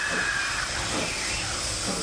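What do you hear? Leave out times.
Vulcan steam locomotive blowing steam from its open cylinder cocks.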